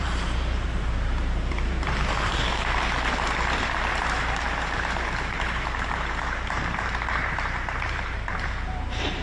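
Audience applauding, the clapping swelling about one and a half seconds in and dying away near the end.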